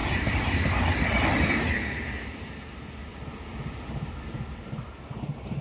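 A TGV inOui double-deck high-speed train passing at speed. The rush of wheels and air is loud for about two seconds as the last cars go by, then fades away as the train recedes.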